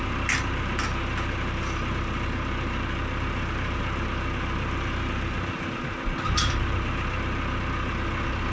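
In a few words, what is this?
tractor engine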